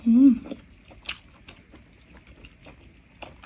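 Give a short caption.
Close-up eating sounds of roasted chicken being chewed: irregular sharp mouth clicks and smacks throughout.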